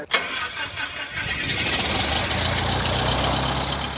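Single-engine Cessna trainer's piston engine starting and running with its propeller turning: it comes in about one and a half seconds in, gets louder, then holds a steady idle.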